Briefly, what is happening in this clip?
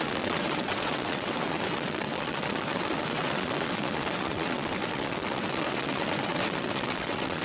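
Aerial firework shells bursting in a rapid, unbroken barrage, the reports running together into a steady, loud rumble with crackle.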